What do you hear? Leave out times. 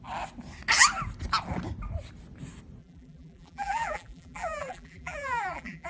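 Pug puppy yipping and whining.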